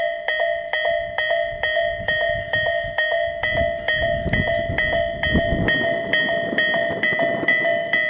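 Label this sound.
crossing bell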